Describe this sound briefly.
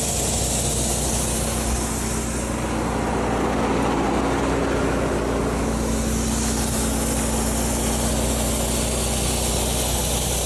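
Air hissing out of an off-road tyre through a screw-on deflator on the valve stem as the tyre is aired down. The hiss swells and eases several times.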